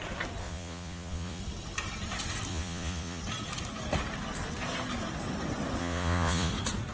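Engine of a yellow wheeled construction machine idling with a steady low rumble, with scattered knocks. It grows louder about six and a half seconds in, as the steel lattice tower buckles and comes down.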